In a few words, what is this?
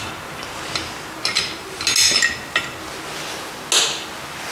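valve spring compressor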